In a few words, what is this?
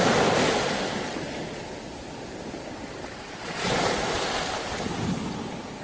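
ocean waves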